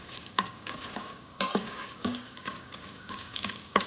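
Cashews and whole spices sizzling in hot ghee in an Instant Pot's stainless steel inner pot on sauté mode. A spatula stirs them, with irregular clicks and scrapes against the pot over a faint steady hiss.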